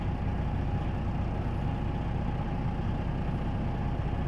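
Semi truck's diesel engine running steadily at low revs, heard from inside the cab as the truck rolls slowly. A faint steady whine sits over the low rumble.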